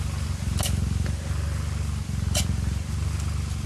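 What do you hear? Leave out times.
Domestic cat purring steadily, the low rhythmic purr of a mother cat nursing her kittens while having her head scratched.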